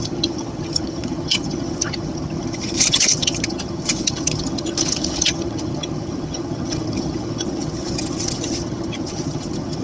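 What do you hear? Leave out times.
Plastic wrapper of a salami snack stick crinkling and crackling as it is torn open and the stick is pulled out: scattered sharp clicks.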